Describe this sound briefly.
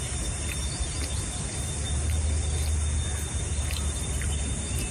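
Woodland ambience: scattered short bird chirps over a steady high insect tone, with a steady low rumble underneath.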